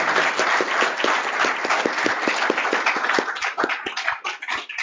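Audience applauding, the clapping thinning out to a few scattered claps near the end.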